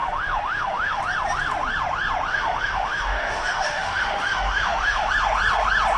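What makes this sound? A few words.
siren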